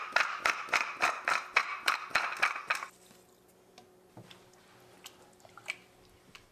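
Wooden pepper mill grinding black pepper in quick twists, about four strokes a second, stopping about two and a half seconds in. A few faint clicks follow.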